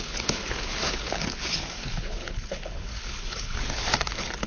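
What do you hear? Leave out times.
Dry forest leaf litter rustling and crackling, with irregular sharp crunches and snaps spread through it.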